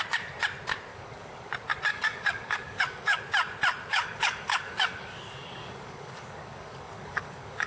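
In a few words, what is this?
turkey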